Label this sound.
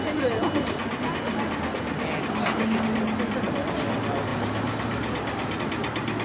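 crossing signal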